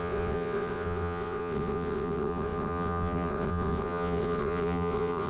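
Twin Mercury outboard motors running at a steady speed, a constant low hum, with water rushing past the hull.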